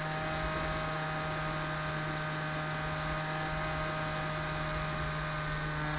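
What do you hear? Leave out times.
Model canard airplane's motor running steadily in flight, recorded on board, with wind buffeting the microphone.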